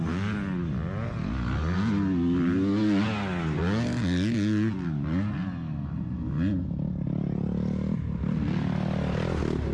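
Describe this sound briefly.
Several Kawasaki motocross dirt bike engines running at once, their pitch rising and falling again and again as the bikes are revved and ridden through the gears.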